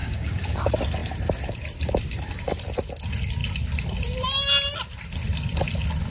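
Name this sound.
goat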